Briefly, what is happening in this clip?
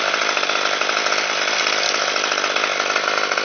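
A chainsaw running steadily.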